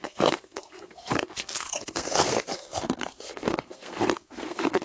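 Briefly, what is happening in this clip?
Chunks of ice being bitten and chewed close to the microphone.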